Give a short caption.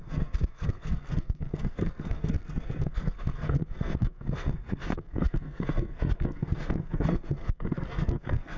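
Handling noise from a camera strapped to a running dog's chest harness: a steady low rumble of rubbing and jostling, broken by frequent irregular knocks as the mount bumps with the dog's strides.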